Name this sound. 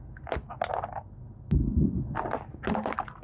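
tyre crushing objects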